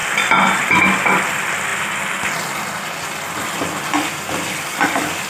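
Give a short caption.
Manchurian sauce sizzling in a pan while fried Maggi noodle balls are stirred through it. A metal skimmer and a wooden spatula scrape and knock against the pan.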